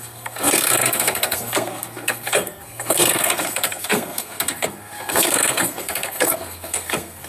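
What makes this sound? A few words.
motorcycle kick-start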